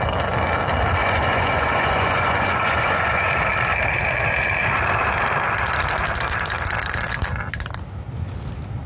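Marbles rolling along a carved wooden wavy marble track, a steady rolling whirr with a faint ringing tone in it. About five and a half seconds in it turns into a rapid clatter of clicks, and it stops about seven and a half seconds in.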